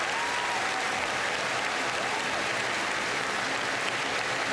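Large audience applauding steadily, with a faint shout or two mixed in.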